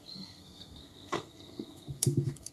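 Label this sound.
handling noise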